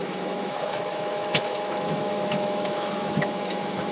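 Steady whirring hum of rack-mounted network switches' cooling fans, with a few faint clicks from cables and connectors being handled.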